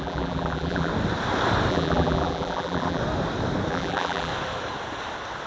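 Small sea waves breaking and washing up on a sandy shore, swelling once about one and a half seconds in and easing toward the end, with wind buffeting the microphone.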